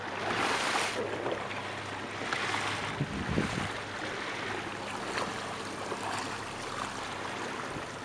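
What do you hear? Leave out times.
Water lapping and splashing against a small motorboat's hull, with wind buffeting the microphone.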